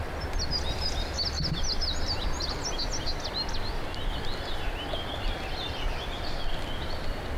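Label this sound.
bird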